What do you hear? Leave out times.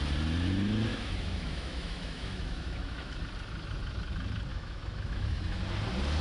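Land Rover engines revving up and down again and again as the 4x4s churn through deep mud pools, with mud and water splashing around the wheels.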